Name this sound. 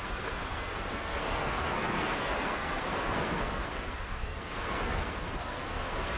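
waves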